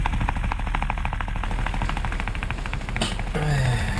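Helicopter rotor chopping in a fast, even beat of about five or six pulses a second over a low rumble, stopping a little after three seconds in. A low tone that falls in pitch follows near the end.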